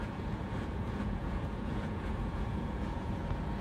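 Steady low background rumble and hiss, room tone, with a faint steady tone and a few faint ticks.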